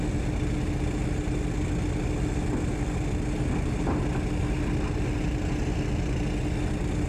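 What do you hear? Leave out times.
Diesel engine of a LiuGong 924E crawler excavator running steadily at constant speed, a continuous even drone with a strong humming tone that does not rise or fall.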